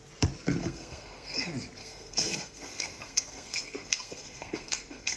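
Close-miked wet mouth sounds of eating braised octopus: a string of sharp smacks and clicks, with a brief murmured voice sound about one and a half seconds in.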